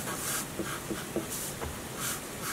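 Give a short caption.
A felt-tip marker drawing on paper: faint, short, scratchy strokes in quick, irregular succession.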